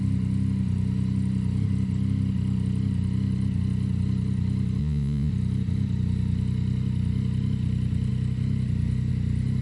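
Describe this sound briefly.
2015 Yamaha MT-09's 847 cc inline three-cylinder engine idling steadily through a full Akrapovic exhaust system with the baffle removed.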